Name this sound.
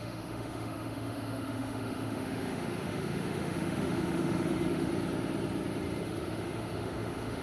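truck engine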